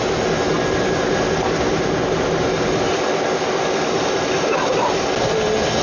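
Standing steam locomotive giving off a steady hiss of steam, with a steady hum underneath.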